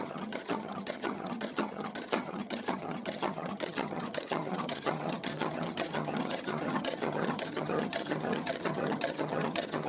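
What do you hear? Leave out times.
8 PS MODAG stationary gas engine running, with a fast, even mechanical clatter from its valve gear and moving parts.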